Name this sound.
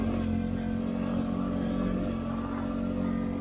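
ATV engine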